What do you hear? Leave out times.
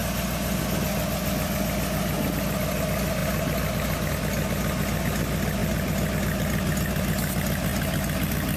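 1956 Ford F100 pickup's engine idling steadily, a low even rumble.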